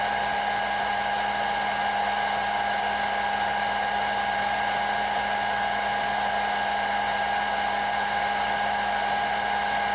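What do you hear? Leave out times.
Hair dryer running at a constant speed: a steady rush of air with a high whine over it, unchanging.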